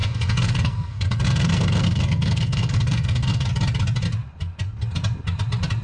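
LS-swapped Chevy Nova's V8 engine running loudly and revving, with a brief drop-out about four and a half seconds in before it picks up again. The car is nearly out of gas.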